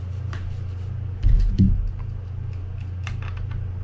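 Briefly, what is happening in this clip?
Small metal parts of a Mitchell 300 spinning reel clicking and ticking as they are handled and fitted back into the rotor.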